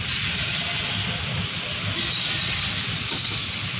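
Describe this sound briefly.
Wire mesh welding machine running at its wire feeding car: a steady low machine hum.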